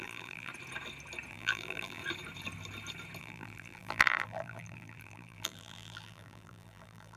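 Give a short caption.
Water bubbling through a glass dab rig's percolator as a hit is drawn through the mouthpiece.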